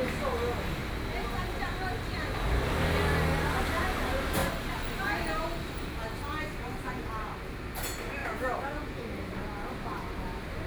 鹽埕區中原里, Kaoshiung City - In the restaurant
In the restaurant, Traffic Sound
13 May 2014, ~21:00